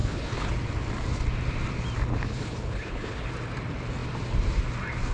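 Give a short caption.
Wind rumbling on the microphone over water washing against shore rocks, with a few scattered sharp clicks.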